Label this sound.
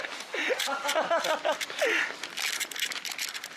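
laughter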